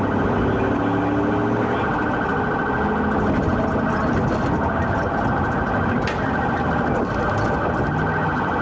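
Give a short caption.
Police car siren sounding continuously over engine and road noise, heard from inside a patrol car.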